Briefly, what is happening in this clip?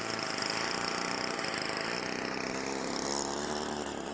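Several quarter-scale RC model airplanes' small two-stroke gasoline engines (26cc, one Zenoah G38) running together at high throttle as the planes take off in turn and climb away. Their pitches overlap and waver.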